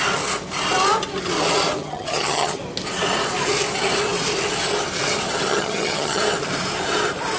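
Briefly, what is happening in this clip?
Jets of milk squirting into a steel pail as a water buffalo is hand-milked: a steady rasping hiss that pulses with each pull on the teats.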